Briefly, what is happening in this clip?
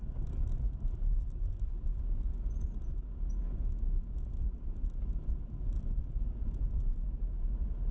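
Car driving, with a steady low rumble of engine and road noise heard from inside the cabin.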